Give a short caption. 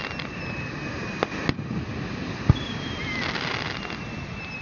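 Fireworks display: four sharp bangs of bursting shells and two long, high whistles, each falling slightly in pitch, from whistle-tailed shells. Brief hissing crackle follows the bursts.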